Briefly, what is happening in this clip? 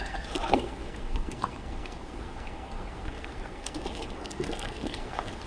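Small waves lapping against the bank and fishing platform.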